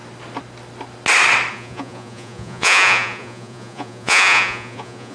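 Bamboo clapper (jukbi) struck three times, about a second and a half apart, each a sharp crack that rings briefly in the hall: the signal for the congregation to bow.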